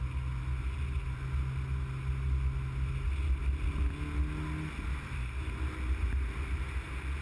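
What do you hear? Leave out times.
Honda Civic Type R EK9's 1.6-litre four-cylinder engine running on the move, its note rising and falling a few times, under heavy wind and road rumble on the microphone.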